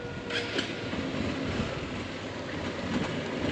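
Single-cylinder Honda motorcycle engine running at low speed as the bike rolls slowly off, heard as a steady rumble through a helmet-mounted camera. A short sharp click comes near the end.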